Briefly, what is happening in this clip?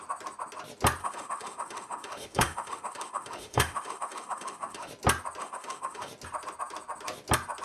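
Galloway 1/3-scale model hit-and-miss engine, a single-cylinder horizontal engine, running.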